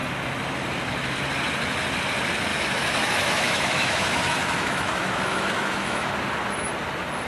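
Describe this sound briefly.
City street traffic: cars, pickup trucks and buses passing, a steady wash of engine and road noise.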